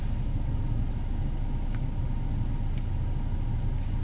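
2019 Ford Ranger's 2.3 L turbocharged four-cylinder engine idling, a steady low hum heard from inside the cab.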